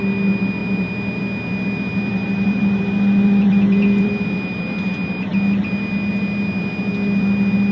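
Trimble GCS Flex grade-guidance beeper in an excavator cab, sounding a steady high tone that breaks into a few short beeps around the middle. Its beep pattern tells the operator where the bucket is against the set grade: slow beeps below grade, a flatline tone on grade, fast beeps above grade. Underneath is the excavator's engine and hydraulics running, its hum rising and falling as the bucket digs.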